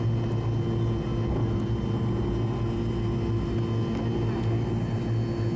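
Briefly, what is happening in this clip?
ATR 42-300's twin turboprop engines heard from inside the cabin as the aircraft taxis: a loud, steady propeller drone with a low hum and a faint high whine, unchanging throughout.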